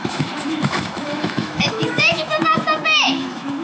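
Hoofbeats of a horse moving on a sand arena, heard as soft irregular thuds. About two seconds in comes a louder high, wavering call, its pitch quivering up and down before it falls away.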